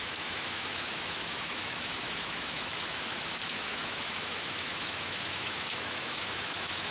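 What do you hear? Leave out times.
Heavy rain pouring steadily onto a wet street and pavement: a dense, even hiss of drops that holds at the same level throughout.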